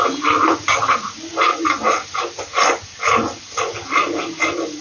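Spatula scraping and stirring thick masala paste in a non-stick kadai, about two strokes a second, over a steady sizzle of the frying mixture.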